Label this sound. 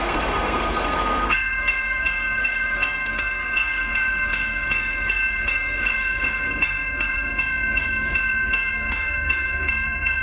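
crossing bell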